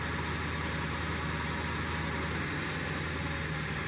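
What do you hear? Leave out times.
Ford F-550 tow truck's engine running steadily at a raised idle with the PTO engaged to drive the bed and wheel-lift hydraulics.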